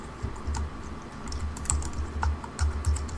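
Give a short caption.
Typing on a computer keyboard: a quick, irregular run of key clicks as a line of code is entered.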